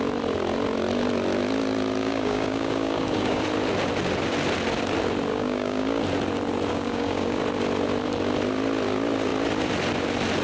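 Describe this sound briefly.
Dirt bike engine running under way, close to the microphone, its pitch rising and falling as the throttle changes, over a steady rushing noise of wind and the rough trail.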